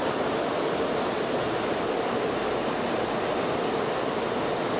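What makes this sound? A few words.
jet aircraft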